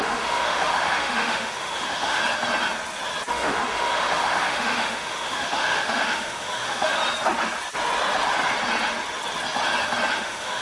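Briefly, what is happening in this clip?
Passenger train coaches rolling steadily past, their wheels clacking in a regular rhythm over the rail joints. A thin squeal of wheel on rail comes in now and then.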